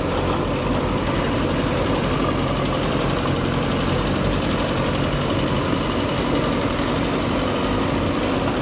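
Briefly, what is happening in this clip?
JCB 3DX backhoe loader's diesel engine running steadily as the machine digs and carries wet mud.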